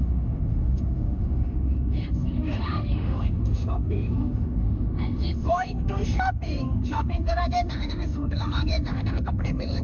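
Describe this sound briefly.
Steady low road and engine rumble inside a moving car's cabin.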